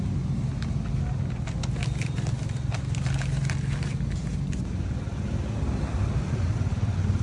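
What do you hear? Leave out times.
Street traffic going past: a steady low rumble.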